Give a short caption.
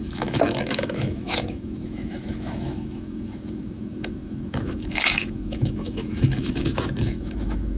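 Paper lid of a cup noodle cup peeled back with crinkling and tearing, with a few sharp knocks and clicks of the cup on a wooden table.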